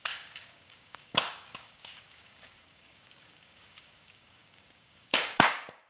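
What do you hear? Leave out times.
Burning bamboo culms bursting with sharp, loud bangs, about fifteen at irregular intervals and some in quick pairs, over the faint hiss of the fire. The bangs come as air and moisture sealed inside the hollow sections of the bamboo heat up until the culm splits.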